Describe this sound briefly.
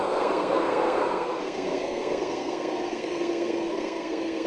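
Electric scale model Aérospatiale SA-315B Lama helicopter running on the ground, its rotors turning while its Benedini sound module plays a turbine whine. A steady mechanical whine with a held hum.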